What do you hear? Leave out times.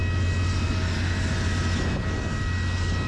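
Steady machinery noise on an airport apron beside a parked airliner: a constant low engine hum with steady high whining tones.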